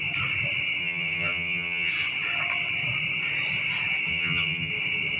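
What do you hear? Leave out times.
A steady high-pitched trill in the background, with a few light clicks and soft eating sounds as fried rice and fried chicken are eaten by hand from a plate.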